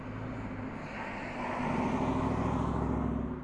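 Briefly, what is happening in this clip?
Car driving on a road: steady engine and tyre noise, with three louder swells.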